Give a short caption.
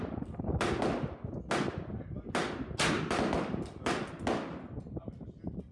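Gunshots on a shooting range.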